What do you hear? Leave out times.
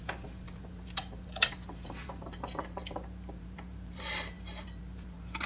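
Scattered light clicks, taps and short scrapes of a rusty pressed-steel toy airplane and its loose parts being handled and taken apart on a wooden workbench, over a faint steady hum.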